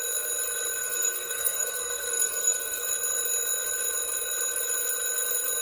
Sound effects > Objects / House appliances
ALRMClok-Blue Snowball Microphone, MCU Alarm Clock, Ringing, Classic Nicholas Judy TDC
A classic alarm clock ringing.
alarm, clock, ringing, Blue-brand, Blue-Snowball, classic